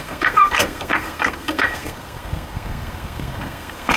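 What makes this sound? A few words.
floor jack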